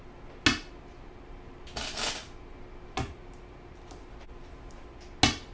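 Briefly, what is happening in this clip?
Go stones being played onto a board.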